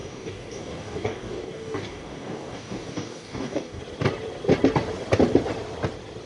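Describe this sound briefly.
Passenger train running, heard from an open coach door: a steady rumble with wheels clicking irregularly over rail joints.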